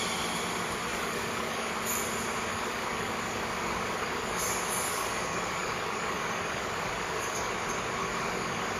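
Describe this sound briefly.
Bombardier Talent 2 electric multiple unit (class 442) pulling slowly into a terminus platform and stopping, a steady running rumble of motors and wheels.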